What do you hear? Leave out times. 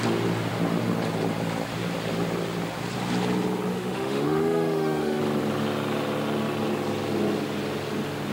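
Jet boat engine running steadily under power.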